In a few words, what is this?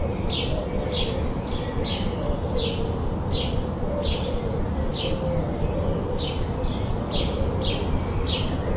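bird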